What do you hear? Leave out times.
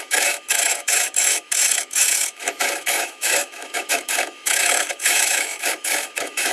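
Gouge cutting a spinning eucalyptus burl on a wood lathe: a hissing cut full of rapid clicks over the steady whine of the lathe, the clicks typical of an interrupted cut on an uneven live-edge blank.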